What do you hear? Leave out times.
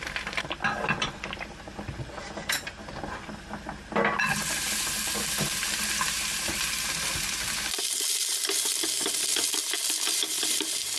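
Egg sizzling in a ceramic-coated frying pan on a gas hob, with a wooden spatula scraping and knocking against the pan as the thin egg sheet is turned.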